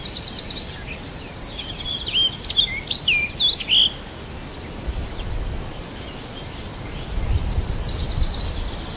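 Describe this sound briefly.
Outdoor countryside ambience: birds chirping on and off over a steady, high insect trill.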